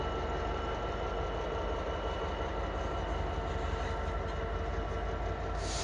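Class 66 diesel locomotive's EMD two-stroke V12 engine idling steadily with a deep rumble and a few steady tones while the train stands at a signal.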